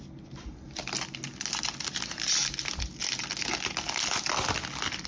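A baseball card pack's foil wrapper being torn open and crinkled: a rapid run of crackles that starts about half a second in and is loudest about three quarters of the way through.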